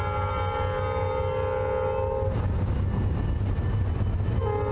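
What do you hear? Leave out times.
Five-chime Nathan Airchime P5 horn on a Norfolk Southern GE C40-9 locomotive sounding the grade-crossing signal (long, short, short, long), over the steady low rumble of the passing diesel locomotives.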